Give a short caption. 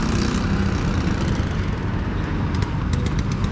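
Steady street ambience of road traffic with indistinct voices in the background, dominated by a continuous low rumble.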